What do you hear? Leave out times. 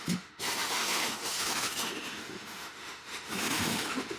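Crumpled packing paper rustling and crinkling as hands dig through it inside a cardboard box, in three main loud spells with a few short rustles between.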